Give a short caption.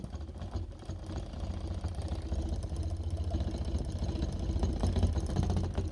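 Homemade tin-can free-piston Stirling engine running, its piston rattling in a fast, even clatter. The strength shifts several times.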